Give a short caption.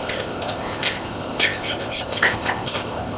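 Metal spatula scraping and clinking against small cast-iron pancake pans, in irregular strokes over a steady background noise.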